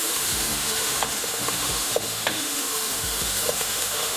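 Onion mixture frying in olive oil in a pot with a steady sizzle while a wooden spoon stirs it, with a few light clicks of the spoon against the pot.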